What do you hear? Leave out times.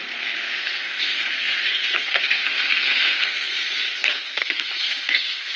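Steady hiss of background ambience.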